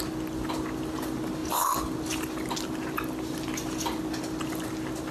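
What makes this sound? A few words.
spitting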